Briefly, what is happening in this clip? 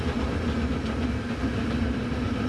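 Metre-gauge train of the Mesolcina railway running, heard from its rear cab: a steady rumble and hum of wheels on rail.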